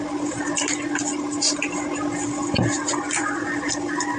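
Eating sounds: a metal spoon clicking and scraping against a dish, with one louder knock about two and a half seconds in, over a steady low hum.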